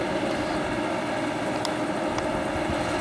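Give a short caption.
Vehicle engine idling steadily.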